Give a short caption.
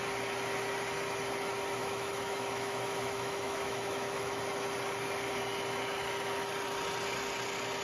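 Bridgeport vertical milling machine running steadily with a constant hum.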